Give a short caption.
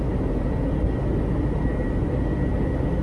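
Airbus A320 cabin noise in flight, heard from a window seat beside the underwing jet engine: a steady rush of engine and airflow noise with faint steady tones in it.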